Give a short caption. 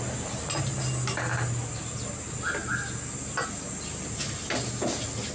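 Wooden spoon stirring tomato sauce in a stainless steel frying pan, with scattered clacks as the spoon knocks against the pan, over a steady hiss.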